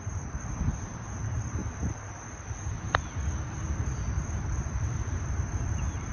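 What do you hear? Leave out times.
Steady high-pitched chorus of insects such as crickets over a low rumble.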